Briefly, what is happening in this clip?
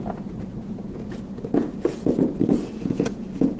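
Fingertips and nails tapping and scratching on a wooden art-kit case.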